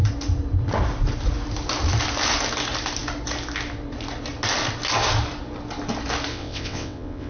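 Foil wrapper of a Topps Tribute baseball card pack being torn open and crinkled, an irregular run of crackles. The loudest tear comes about four and a half seconds in.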